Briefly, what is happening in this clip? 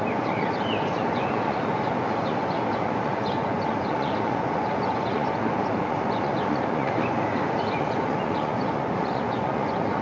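Class 47 diesel locomotive's Sulzer twelve-cylinder engine running steadily, a constant heavy drone.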